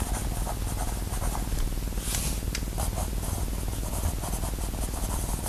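Ballpoint pen writing on squared notebook paper: faint scratching of the tip as a few words are written by hand.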